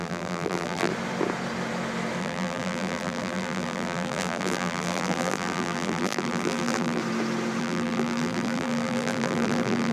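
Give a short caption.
Steady low mechanical hum with several held pitches, over a background haze, with scattered light clicks.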